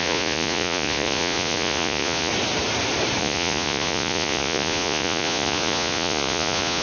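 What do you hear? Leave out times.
Waterfall's steady, even rush of falling water.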